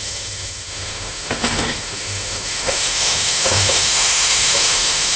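Spice masala sizzling in a non-stick frying pan as fresh cream is stirred into it with a wooden spatula; the sizzle grows louder about three seconds in, with a few scrapes of the spatula against the pan.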